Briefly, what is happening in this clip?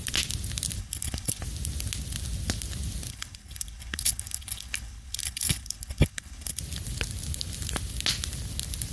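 Wood campfire crackling, with irregular sharp pops over a soft hiss.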